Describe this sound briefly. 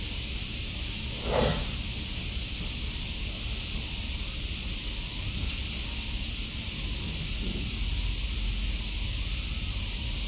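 Steady hiss with a faint low rumble: room tone.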